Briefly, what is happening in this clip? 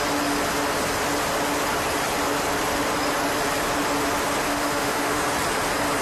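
F/A-18 fighter jet engines running loudly on a carrier flight deck, with a faint high whine in the first part.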